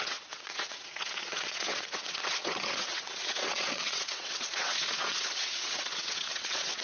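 Black plastic parcel wrapping crinkling and crackling as it is pulled and torn open by hand, in uneven swells.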